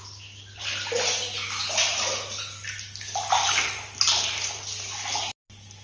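Water splashing and sloshing in a bath in irregular bursts, cutting off abruptly about five and a half seconds in, with a steady low hum underneath.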